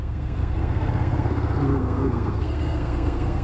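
Panhead V-twin motorcycle engine running at low speed as the bike rolls slowly, its exhaust giving a steady, evenly pulsing beat.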